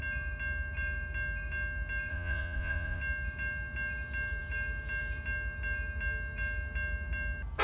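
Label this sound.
train horn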